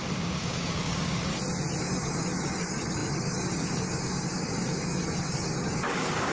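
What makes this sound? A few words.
jet engine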